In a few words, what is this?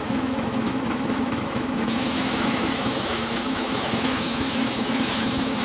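hiss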